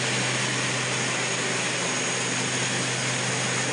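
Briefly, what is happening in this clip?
REMA two-blade sizing saw running free with its blades spinning and no cut. It makes a steady low motor hum with a thin, constant high whine over it.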